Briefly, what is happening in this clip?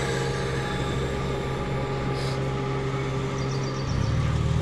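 Motor-driven wooden oil press (chekku) running steadily while crushing groundnuts, a low machine hum with a few sharp clicks now and then.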